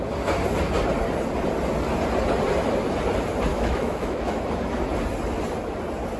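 Vintage R9 New York City subway car running on the rails, heard from inside the car: a steady rumble of wheels and running gear with scattered clicks over the rail joints.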